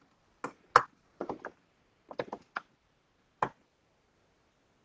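Computer keyboard keystrokes: about ten faint, irregular key clicks, a word being backspaced and retyped, ending with the Command-S save shortcut.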